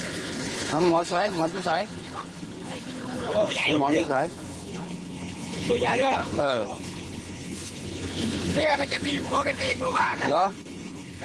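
Voices talking in short stretches over the steady low hum of an idling engine.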